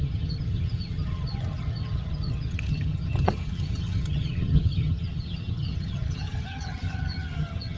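A rooster crowing, with a small bird repeating a short high chirp about three times a second throughout.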